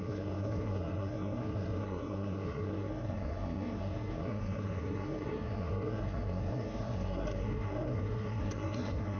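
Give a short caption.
Volvo EW160A wheeled excavator's diesel engine and hydraulics running steadily under work.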